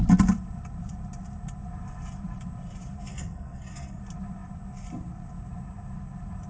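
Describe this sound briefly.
Knocks on a clear plastic feeder tray as a northern cardinal lands and pecks at sunflower seed, over a steady low rumble.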